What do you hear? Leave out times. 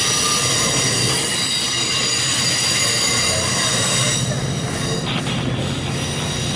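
MARC commuter train's bilevel passenger cars rolling past at close range, the wheels squealing with several steady high-pitched tones over the running noise.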